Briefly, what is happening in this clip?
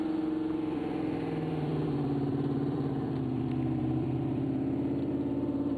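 BMW V8 engine in a Mercedes G-class running hard under load as the truck churns through deep mud.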